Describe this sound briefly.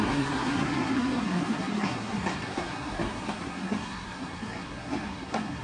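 Class 121 'bubble car' single-car diesel railcar pulling away.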